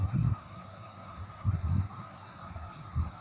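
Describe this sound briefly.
Green chillies, ginger paste and fennel seeds frying in oil in a steel kadhai: a soft, steady sizzle, with a few dull bumps as a steel spoon stirs them round the pan.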